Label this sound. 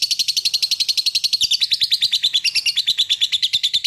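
lovebird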